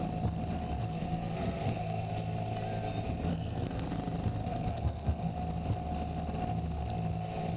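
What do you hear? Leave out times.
ATV engine running steadily, its pitch holding constant, with a few short knocks and rattles along the way.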